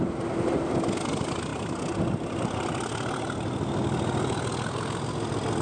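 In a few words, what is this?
diesel locomotive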